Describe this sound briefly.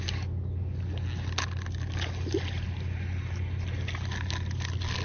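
Water sloshing and trickling over a steady low hum, with scattered small clicks and knocks.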